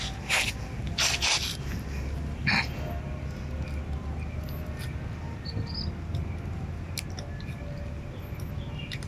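Plastic puzzle cube being twisted in the hands: a few short scraping clacks of the layers turning in the first three seconds, then only faint clicks.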